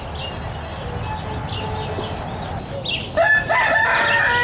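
A rooster crowing once, starting about three seconds in, over faint chirps of small birds.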